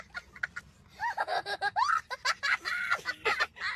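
Laughter: short, quick bursts at first, then fuller giggling with the pitch sliding up and down from about a second in.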